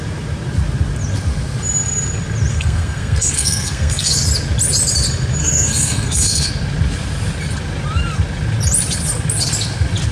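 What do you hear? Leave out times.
Birds chirping in three short clusters of quick, high calls, over a steady low rumble.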